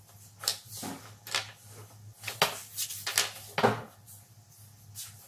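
Crayon scratching and tapping on paper laid on a wooden table: a handful of short, scratchy strokes at irregular intervals, mostly in the first two thirds, over a low steady hum.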